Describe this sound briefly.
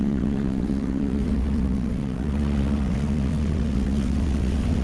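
Personal watercraft (jet ski) engine running under way, its note dropping and rising again several times as the throttle eases and opens, with water rush and wind buffeting the microphone.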